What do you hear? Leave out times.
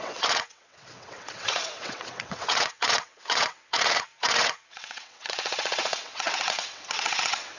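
Airsoft rifles firing bursts on full auto as a rapid string of shots.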